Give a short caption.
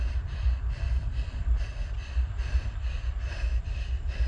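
Wind rumbling on the camera microphone of a moving bicycle.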